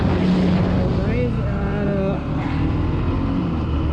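Bajaj Pulsar NS200's single-cylinder engine running at high revs at top speed, under a loud rush of wind on the microphone. The level dips slightly a little past the halfway point.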